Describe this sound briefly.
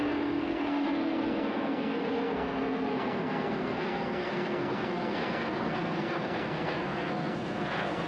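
Jet engine noise from a Finnair Airbus A350 climbing out overhead after takeoff, its Rolls-Royce Trent XWB turbofans at climb power.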